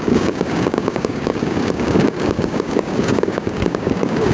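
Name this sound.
fireworks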